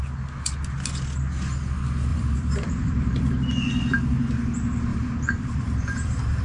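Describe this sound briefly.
A steady low mechanical hum.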